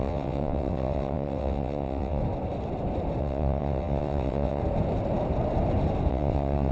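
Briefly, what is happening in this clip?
Steady rush of airflow buffeting the camera's microphone during a paraglider flight, a constant low noise with no pauses.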